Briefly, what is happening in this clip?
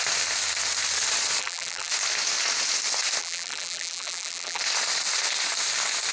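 Cut okra frying in hot oil in a steel kadhai over full flame: a steady sizzle.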